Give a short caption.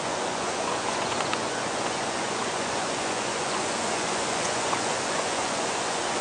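Steady outdoor background hiss by a pond.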